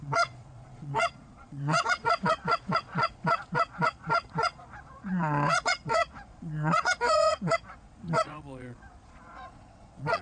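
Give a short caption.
Canada goose honks and clucks, loud and in irregular groups.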